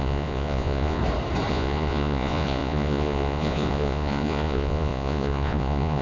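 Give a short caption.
Electric train running, heard from inside the passenger car: a steady low rumble of wheels on rail with scattered short clicks.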